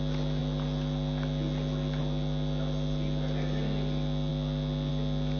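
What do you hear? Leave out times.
Steady electrical mains hum with many evenly spaced tones, unchanging throughout.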